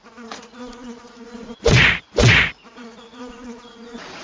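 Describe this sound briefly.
A flying insect buzzing close to the microphone, a steady hum broken by three loud short thumps.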